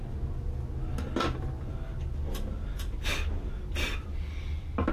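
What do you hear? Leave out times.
A plaster of Paris mold being handled on a wooden board: a few light knocks and taps.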